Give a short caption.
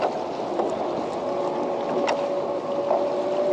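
Water sloshing around a kayak and a landing net lifted from the water, with a few sharp clicks and knocks of gear.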